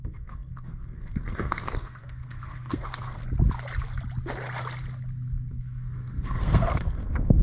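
Hooked speckled trout thrashing and splashing at the water's surface as it is played to hand, a series of splashes with the sharpest about three and a half seconds in. A steady low hum runs underneath until about six and a half seconds in.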